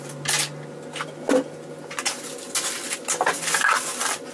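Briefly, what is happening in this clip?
Plastic toiletry bottles and containers being picked up and set down in plastic bins and a basket: irregular clicks, knocks and short rustles.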